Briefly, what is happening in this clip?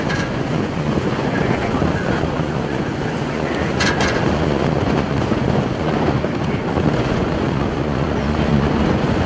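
A Coast Guard boat's engine running under steady power, its low drone mixed with wind buffeting the microphone and sea noise around the hull.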